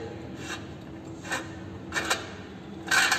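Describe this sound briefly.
Metal hand tools clinking and scraping against a motorcycle silencer's mounting bolt as a spanner loosens it. The clicks come irregularly.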